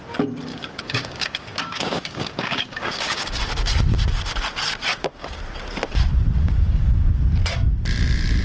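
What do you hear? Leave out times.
Woodworking sounds.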